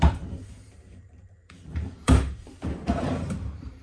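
Bathroom vanity cabinet being handled: a click as the door opens, a sharp knock about halfway through as it shuts, then a rattling scrape as a wooden drawer is pulled out on its slides.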